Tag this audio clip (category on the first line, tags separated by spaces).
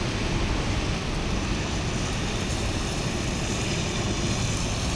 Sound effects > Vehicles
bus transportation vehicle